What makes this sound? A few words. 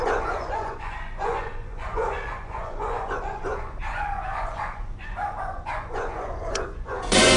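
dog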